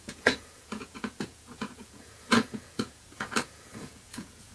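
Irregular light clicks and taps of a screwdriver working a screw into a 3D-printed plastic part, the loudest a little under 2.5 s in.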